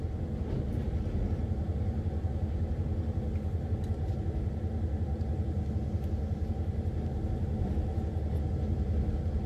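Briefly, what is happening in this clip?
Diesel locomotive running along the track.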